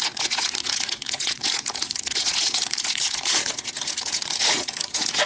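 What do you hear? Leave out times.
Upper Deck hockey card pack's shiny wrapper being crinkled and torn open by hand.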